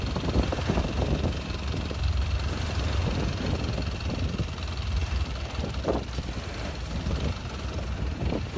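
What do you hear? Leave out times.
Thai long-tail boat engine running steadily, heard from on board, with a deep low drone and a faint high whine.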